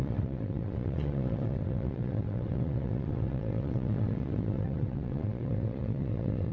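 Airbus A320 cabin noise during the climb after takeoff: the jet engines and airflow make a steady low rumble with a faint constant hum over it.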